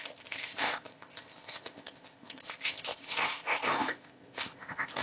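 Foil trading-card pack wrapper crinkling and tearing as it is peeled open by hand, in a run of irregular crackles, loudest about three seconds in.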